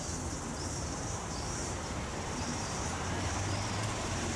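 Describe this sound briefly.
A steady high-pitched insect chorus over a low, even background rumble.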